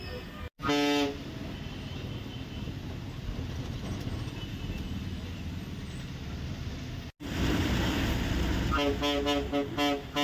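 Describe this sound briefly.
Ashok Leyland bus's horn sounding in short blasts over the diesel engine and road noise in the cab.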